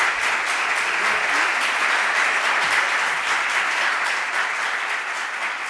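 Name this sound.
audience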